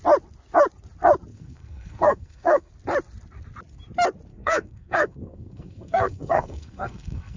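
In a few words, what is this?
dog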